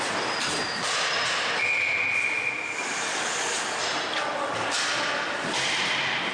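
Ice hockey skates scraping and carving across the ice, with sharp clacks of sticks and puck. A single high tone is held for about a second around two seconds in.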